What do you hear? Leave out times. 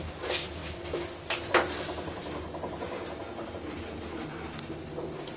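Passenger elevator car running between floors: a steady low hum, with a few clicks and knocks.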